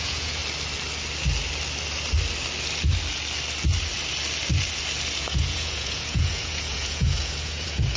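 Chicken and jalapeños sizzling on the hot cast-iron top of a wood-fired pot-belly stove: a steady frying hiss. Low thumps come in about a second in, roughly one a second, and come faster near the end; these are the loudest sounds.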